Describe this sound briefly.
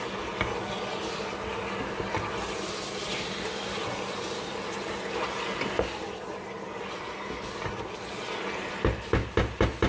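Chicken pieces sizzling in a stainless steel pot as they are sautéed, stirred with a wooden spoon that knocks against the pot now and then.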